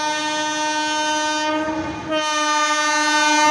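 Electric locomotive's horn sounding two long blasts, with a short break a little over one and a half seconds in. The second blast is slightly louder as the train comes closer.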